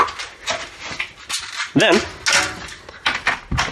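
A man breathing hard after a short run, with scuffs and rustles as he pulls on his shoes, and handling noise from the phone.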